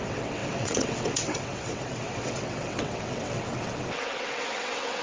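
A few light metallic clicks about half a second in, from an Allen bit and screw being fitted into the gear-lube fill hole of a Johnson 15 HP outboard's lower gearcase. They are heard over a steady background hum. The screw is going in right after the fill, to seal the hole before the gear oil runs out.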